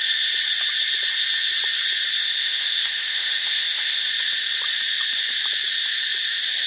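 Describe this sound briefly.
Steady insect chorus in forest, several high buzzing tones held without a break. Faint chewing and small utensil clicks now and then underneath.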